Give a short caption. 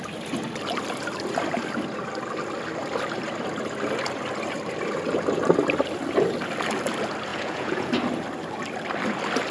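Water sloshing and splashing against the side of a drifting fishing boat. After a brief break.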